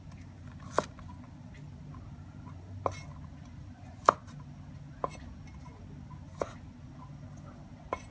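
Steel cleaver chopping through carrot onto a wooden chopping board. About seven sharp knocks come at uneven gaps of one to two seconds.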